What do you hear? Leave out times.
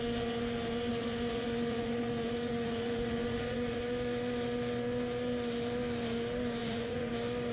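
Racing powerboat engine running at high, steady revs.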